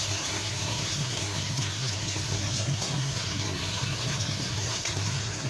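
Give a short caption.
Chicken pieces and sliced onion sizzling steadily in dark soy sauce in a nonstick wok, with a few clicks of the spatula as they are stirred. A steady low hum runs underneath.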